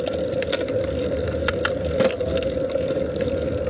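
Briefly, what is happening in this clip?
Steady droning road and wind noise from a camera moving slowly along a paved road.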